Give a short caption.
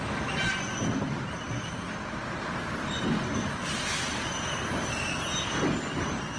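Log bucking line running: a steady machinery drone with chain conveyors clanking and squealing. Repeated knocks sound as debarked pine logs are moved along the conveyors.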